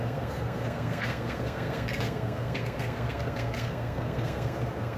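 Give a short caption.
A steady low hum.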